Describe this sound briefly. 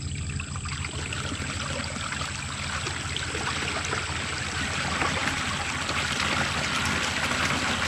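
Water gushing out of a large culvert across its slab and splashing into the pool below.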